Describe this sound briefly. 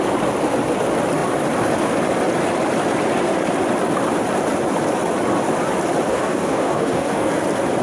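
Stream water running steadily, a continuous even rush.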